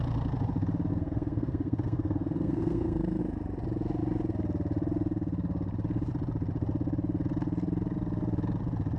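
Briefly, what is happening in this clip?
Suzuki DR dual-sport motorcycle's single-cylinder four-stroke engine running at low trail speed, heard from the bike itself.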